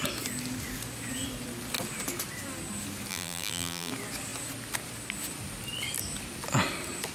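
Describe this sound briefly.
Rubber bands being stretched and wound around the plastic handle of a pair of scissors, giving a few sharp clicks and snaps.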